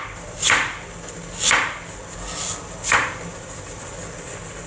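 Kitchen knife slicing a purple yam thinly on a wooden cutting board: four sharp knocks of the blade hitting the board at uneven intervals over the first three seconds.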